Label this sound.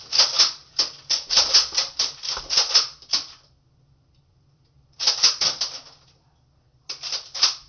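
clicks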